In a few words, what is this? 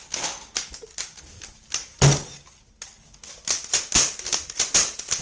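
gunshots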